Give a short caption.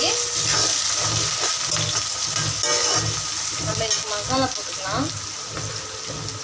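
Chopped onions, green chillies and curry leaves sizzling as they sauté in hot oil in a metal kadai, a metal spatula scraping and stirring them.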